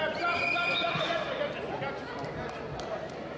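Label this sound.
shouting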